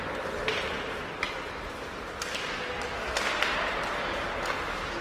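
Ice hockey play: a steady scraping hiss of skates on the ice with several sharp clacks and knocks of sticks, puck and boards.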